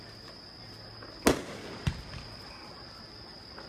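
Aerial firework shells bursting: one sharp bang about one and a half seconds in, then a second, duller bang about half a second later, each trailing off in an echoing rumble.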